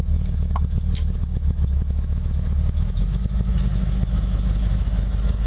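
1979 Ford Bronco's V8 idling steadily, heard from inside the cab as the air conditioner is switched on. The owner says the engine runs with a miss. About two and a half seconds in, the low engine note shifts.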